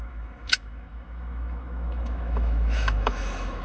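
A man smoking a cigarette during a pause, with a sharp click about three-quarters of a second in and a few faint ticks. A low rumble grows louder in the second half, and a brief hiss comes near the end, fitting an exhale.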